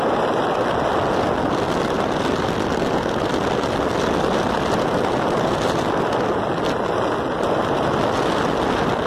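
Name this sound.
wind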